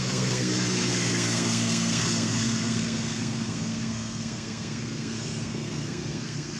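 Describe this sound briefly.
Motor traffic passing.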